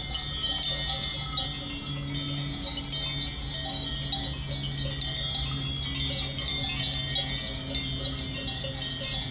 Chem. de la Plaine, Chamonix-Mont-Blanc, France - Chamonix
Chamonix
Ambiance de montagne - panure